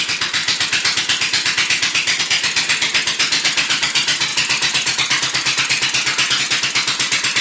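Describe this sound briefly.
Single-cylinder marine boat engine running steadily on a test stand, with an even, unchanging beat of firing strokes.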